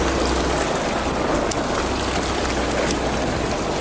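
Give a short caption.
Fishing boat's engine running steadily, with water splashing and rushing around the hull.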